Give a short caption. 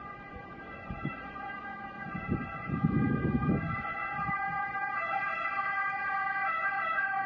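Emergency vehicle siren, several steady tones at once.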